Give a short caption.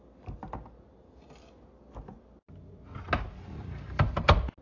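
Irregular clacks and knocks of clear plastic containers and produce being set onto fridge shelves and into bins, with some crinkling of packaging, broken here and there by brief dead silences.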